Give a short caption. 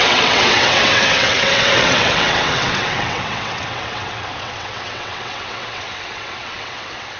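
Toyota Land Cruiser HDJ100's straight-six diesel running under way, heard from inside the cab with steady road noise.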